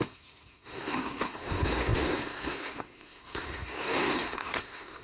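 Green corn stalks and leaves rustling as they are pulled and gathered by hand, in two spells, with a few sharp snaps; the loudest snap comes near the end.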